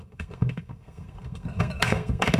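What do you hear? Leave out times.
Hollow plastic knocks, taps and scraping as the hood of a Rotho plastic cat litter box is pushed and handled to snap it shut onto its base.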